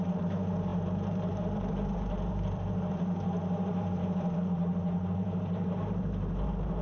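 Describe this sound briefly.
1948 Ford 8N tractor's four-cylinder flathead engine running steadily under load while powering a brush hog through tall grass.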